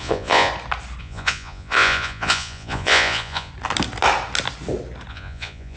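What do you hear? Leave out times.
Solar-system dimple fidget toy having its silicone planet bubbles pressed and popped one after another.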